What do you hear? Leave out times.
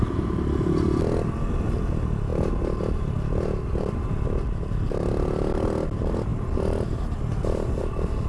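Honda CRF70 pit bike's small four-stroke single-cylinder engine running under throttle while the bike is ridden in a wheelie.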